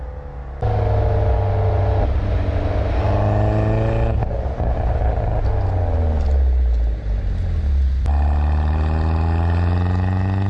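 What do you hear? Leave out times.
John Cooper Works Mini's four-cylinder engine and exhaust under hard acceleration.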